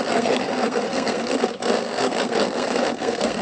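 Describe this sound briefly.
A few scattered clicks and knocks.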